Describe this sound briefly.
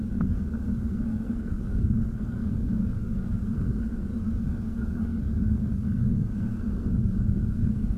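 Steady low rumble of a car driving in traffic, engine and road noise heard from inside the cabin.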